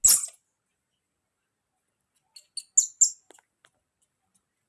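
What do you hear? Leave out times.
Baby macaque calling.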